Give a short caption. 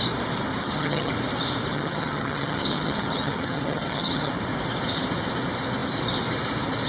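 Small birds chirping in quick runs of short, high notes over a steady outdoor hum.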